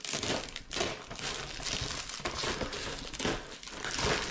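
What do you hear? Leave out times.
Clear plastic wrapping on a cardboard model kit box crinkling and crackling in irregular bursts as it is handled and pulled off, along with cardboard boxes being lifted and shuffled.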